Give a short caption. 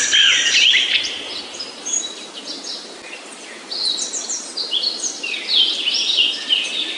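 Small birds chirping and twittering in bursts of quick, high trills, several calls overlapping, with short lulls between the bursts.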